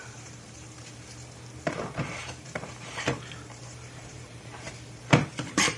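Handling sounds: a few faint clicks and rustles, then two sharp knocks near the end, over a steady low hum.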